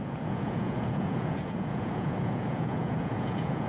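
Steady rushing of water pouring over a weir, a continuous even roar that swells over the first second and then holds level.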